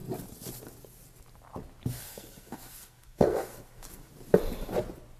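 Hands untying a ribbon and handling a cardboard gift box: scattered rustles and a few soft knocks of the box, the loudest about three seconds in.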